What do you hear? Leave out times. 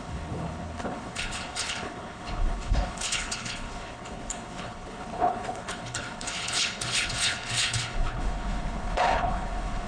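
Small handling noises of fitting a valve stem into a taped bicycle rim: light clicks and short rustles.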